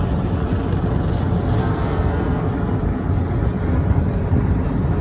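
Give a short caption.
Steady low rumble of the car carrier ship DEMETER LEADER's machinery as it manoeuvres off the pier on departure.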